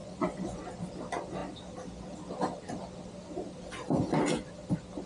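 Small cardboard camera box being handled and opened: the lid flap and inner packaging scraping and tapping in short clicks and rustles, with a louder cluster of knocks about four seconds in and again near the end.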